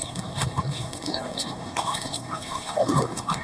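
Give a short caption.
Dry red dirt and crumbled sand-cement sprinkled and crumbled by hand onto a paved floor: a faint grainy trickle with scattered small gritty clicks.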